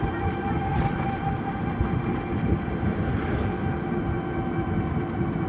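A motorised three-wheeler running at a steady speed, heard from inside its plastic-sheeted cab: a steady, unchanging whine from the drive over rumbling road and wind noise.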